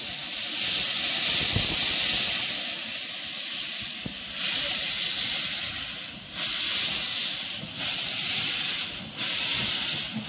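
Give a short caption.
Narrow-gauge steam tank locomotive starting away. Steady steam hiss gives way to loud blasts of hissing steam from the open cylinder drain cocks, one with each stroke and coming quicker.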